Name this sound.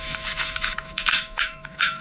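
toy pistol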